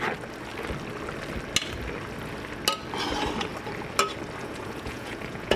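A metal spoon stirs collard greens from the bottom of a simmering pot over a steady sizzle, with several sharp clicks as the spoon knocks against the pot.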